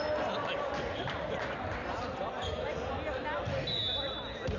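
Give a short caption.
Balls bouncing on a hardwood gym floor with indistinct players' voices and chatter, echoing in a large gymnasium.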